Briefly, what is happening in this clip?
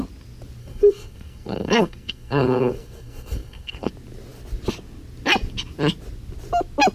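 Pomeranian puppy play-growling and yapping in short, irregular bursts while biting at a finger.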